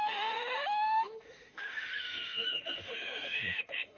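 A man laughing hard and uncontrollably in long, high-pitched, wheezing squeals, broken by a short catch of breath a little after a second in.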